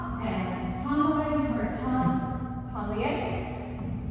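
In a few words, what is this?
woman's voice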